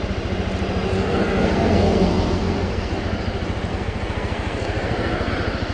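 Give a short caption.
Honda CRF250 Rally's single-cylinder engine running at low revs with an even, fast putter.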